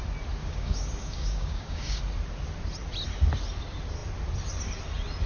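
Small birds chirping in the background, short high chirps several times a second, over a steady low rumble of background noise. A single click about three and a half seconds in.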